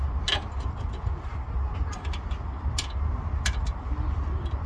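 Irregular sharp metallic clicks and taps of a spanner and Allen key on the top nut of a newly fitted stabiliser drop link, over a steady low rumble.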